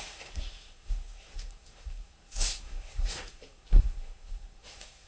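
Paper plates being handled and pressed onto a cardboard box, giving light rustles and taps. A short scratchy rasp comes about two seconds in, and a sharp thump about a second and a half later.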